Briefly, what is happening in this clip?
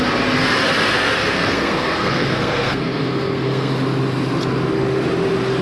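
Street traffic with a double-decker bus driving past close by: a steady rush of road noise with the bus engine running underneath.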